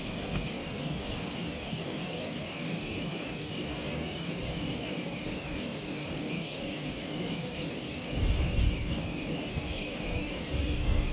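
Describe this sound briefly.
Steady, high-pitched chorus of summer insects, unbroken throughout.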